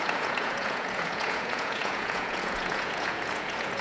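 Audience applauding steadily: a dense, even patter of many hands clapping.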